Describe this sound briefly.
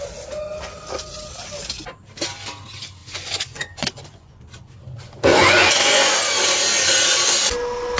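Arc welding a galvanized steel pipe: a few light knocks as the pipe is handled.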